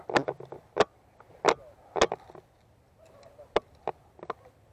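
A loosely mounted GoPro rattling on its unsecured base plate, giving irregular sharp clicks and knocks, the last about four and a half seconds in.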